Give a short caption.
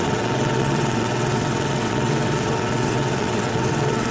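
Film projector running: a steady mechanical whir and hum over even hiss, unchanging throughout.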